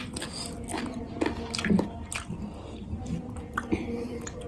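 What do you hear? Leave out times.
Close-up eating sounds: a person chewing mouthfuls of dhido and mutton curry eaten by hand.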